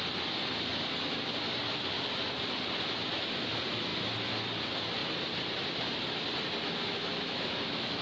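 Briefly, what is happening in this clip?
PP hollow sheet extrusion line running: a steady, even machine noise with a faint low hum in it and no distinct knocks or changes.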